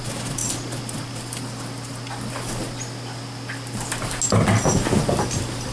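Salukis playing, quiet scuffling and small knocks, then a burst of thumps and knocks about four and a half seconds in.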